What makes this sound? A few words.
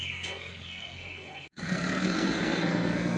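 truck engine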